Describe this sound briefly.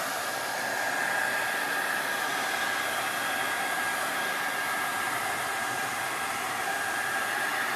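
An old handheld hair dryer blowing steadily on wet epoxy resin, with a constant high fan whine.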